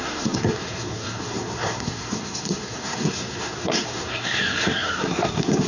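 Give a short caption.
Metal parts of an old electric fan motor being handled by gloved hands.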